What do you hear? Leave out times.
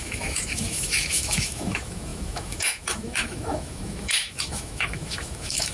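Small metal parts of an angle grinder's gearbox handled on a workbench during reassembly: scattered light ticks.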